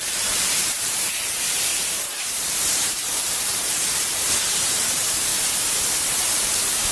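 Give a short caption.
Loud, steady hiss of high-pressure steam jetting from the gun nozzle of a VaporChief 125 steam cleaner running at 125 PSI.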